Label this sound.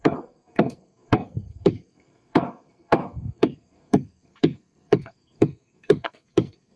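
mallet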